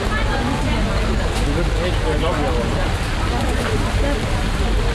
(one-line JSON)
{"title": "refrath, markplatz, wochenmarkt, stand pütz", "description": "morgens im regen unter schirmen, einkäufe und mobilgespräche\nsoundmap nrw:\nsocial ambiences/ listen to the people - in & outdoor nearfield recordings", "latitude": "50.96", "longitude": "7.11", "altitude": "75", "timezone": "GMT+1"}